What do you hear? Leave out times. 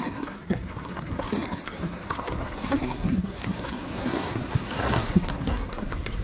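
Water lapping and slapping against the hull of a bass boat, with scattered small knocks on the deck.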